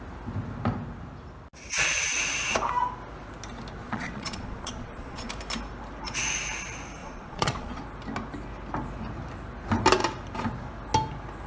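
Stovetop aluminium pressure cooker letting out its steam in two hisses of about a second each, the first the loudest, about one and a half seconds in and again past the middle. Then a run of sharp metal clicks and knocks as the handle is unlocked and the lid is slid off.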